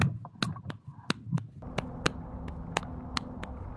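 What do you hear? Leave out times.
A wide landscape rake dragged over mud and through shallow floodwater.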